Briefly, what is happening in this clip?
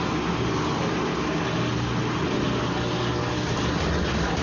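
GE GTW335ASN0WW top-load washer's motor kicking in with a steady hum.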